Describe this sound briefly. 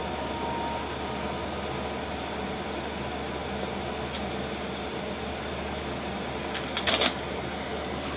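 Steady hum and hiss of a fan running in the room.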